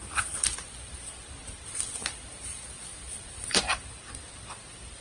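A few faint, sparse clicks of wooden knitting needles tapping together as stitches are lifted over one another, the sharpest about four seconds in, over near silence.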